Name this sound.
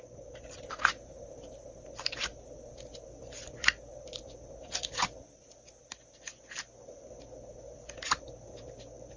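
slime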